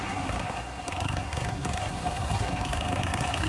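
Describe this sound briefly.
Diesel tractor engines running under load.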